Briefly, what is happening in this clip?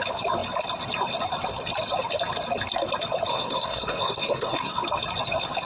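Freshwater aquarium water trickling and splashing at the surface: a steady, unbroken stream of small drips and bubbles.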